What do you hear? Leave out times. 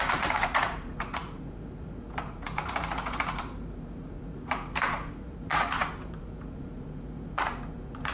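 Typing on a computer keyboard in irregular bursts of rapid keystrokes, with short pauses between them.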